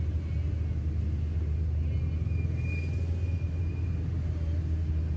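Steady low rumble of a car's engine and tyres while driving along a road. A faint, thin high tone comes in for about two seconds near the middle.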